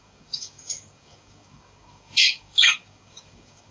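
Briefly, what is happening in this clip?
Lovebirds on a toy-hung perch.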